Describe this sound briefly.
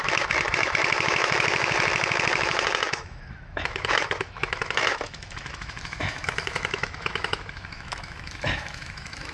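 Electric gel blasters firing full-auto in rapid clattering bursts.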